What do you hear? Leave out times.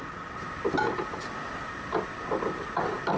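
Light metal clicks and clinks from a steel end mill and tooling being handled and fitted into a vertical milling machine's collet, over a steady faint hum.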